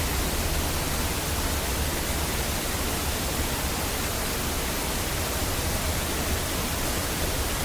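Steady hiss of a microphone's recording noise floor, with a low hum underneath.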